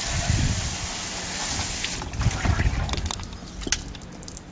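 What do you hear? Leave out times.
Steady hiss of water jets from a PVC-pipe wash wand fed by a garden hose, spraying against a vehicle's underside and roof.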